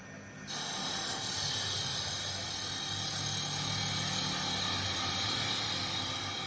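WS-L1530A CNC wood lathe's spiral rotary cutter head cutting into a spinning wooden blank. A loud, steady cutting noise starts suddenly about half a second in, over the machine's low hum.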